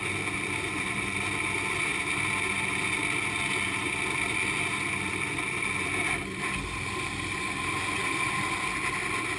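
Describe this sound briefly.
San Francisco cable car haul cable and grip machinery running in the underground slot as a car goes by at full speed: a steady mechanical rumble with a high whine.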